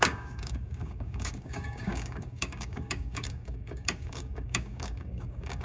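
Irregular clicks and clinks of a ratchet wrench tightening the A/C refrigerant line's bolt into the aluminum compressor, snugged only lightly rather than fully torqued.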